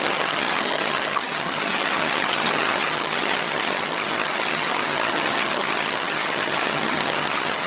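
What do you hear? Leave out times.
Swollen, muddy floodwater rushing steadily down a small stream after heavy rain.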